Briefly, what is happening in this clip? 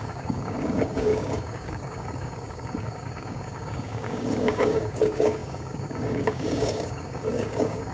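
Kitchen knife slicing through chorizo on a plastic chopping board: irregular cuts and sharp taps of the blade on the board, over a steady low background hum.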